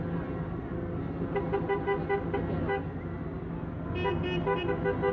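City bus passing with its engine running, its horn sounding two quick strings of short toots, about five a second: one about one and a half seconds in and another near the end.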